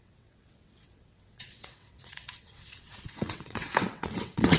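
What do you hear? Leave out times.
Small plastic animal-shaped toy containers being handled and opened by hand.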